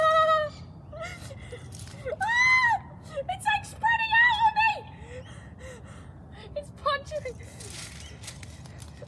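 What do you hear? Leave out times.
A woman's pained cries and whimpers while she stands barefoot on Lego bricks.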